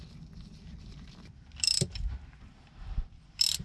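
Ratchet wrench with a 14 mm hex-bit socket clicking in two short runs, about one and a half seconds in and again near the end, as the differential drain plug is driven back in.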